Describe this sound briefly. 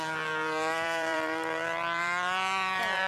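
Control-line model aeroplane's two-stroke glow engine running flat out as the plane flies laps, running smoothly.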